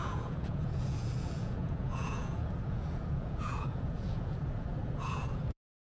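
A man breathing hard from exertion, with four sharp, forceful exhalations about one and a half to two seconds apart, over a steady low rumble. The sound cuts out completely about five and a half seconds in.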